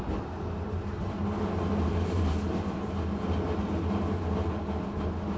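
Tram running, heard from on board: a steady rumble of wheels on the rails with a constant low hum.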